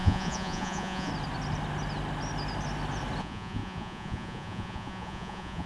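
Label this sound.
diesel train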